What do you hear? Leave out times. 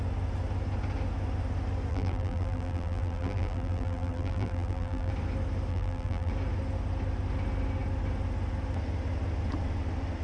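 2019 Ram 1500 Rebel pickup driving an off-road trail: a steady, heavy engine and drivetrain rumble.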